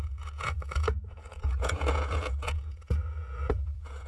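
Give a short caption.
Repeated scraping and irregular knocks, with a steady low hum underneath.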